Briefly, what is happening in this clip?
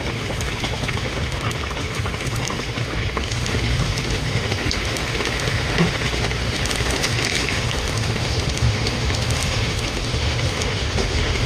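Piroshki frying in a pan of hot oil, the oil bubbling and sizzling around the dough.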